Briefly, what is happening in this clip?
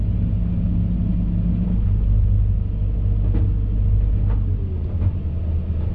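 Hidromek 220 excavator's diesel engine running steadily, heard from inside the cab.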